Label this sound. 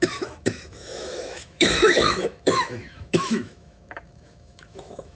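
cough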